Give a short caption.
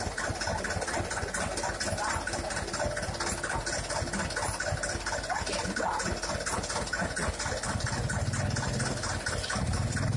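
Mitsubishi Canter dump truck's diesel engine idling steadily.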